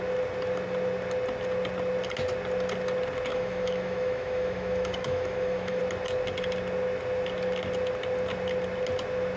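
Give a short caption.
Typing on a computer keyboard: sparse, irregular keystroke clicks over a steady electrical hum with a low pulsing drone beneath it.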